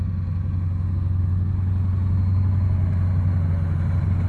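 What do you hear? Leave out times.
Ford dually pickup's 7.3-litre Powerstroke V8 turbo-diesel running steadily under load while it pushes snow with its plow.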